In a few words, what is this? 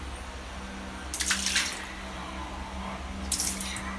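water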